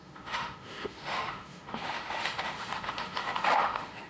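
A puppy sniffing and breathing close to the microphone, in irregular breathy bursts that are loudest near the end.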